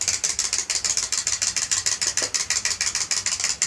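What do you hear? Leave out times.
Mechanical wind-up toy chick running.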